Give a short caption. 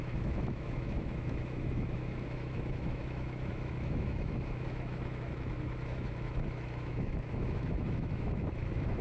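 Motorcycle engine running steadily while riding, with wind on the microphone.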